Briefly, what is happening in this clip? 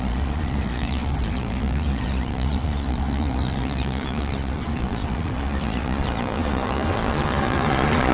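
Steady low rumble of a running engine, unchanging throughout.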